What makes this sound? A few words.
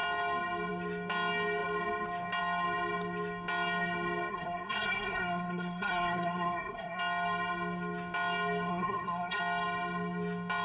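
church bell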